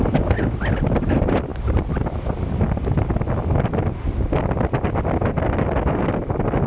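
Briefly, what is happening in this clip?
Wind buffeting the microphone on the deck of a moving boat, over a steady low rumble of the boat's engine and the rush of water.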